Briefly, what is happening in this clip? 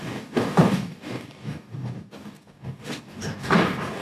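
Actors scuffling and moving about on a stage: feet shuffling and scraping, and bodies and clothes rubbing as they grapple.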